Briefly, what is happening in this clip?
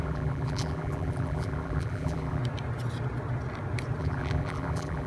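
Scattered light clicks and taps of laser-cut plywood model-kit parts being handled and slid apart, over a steady low hum.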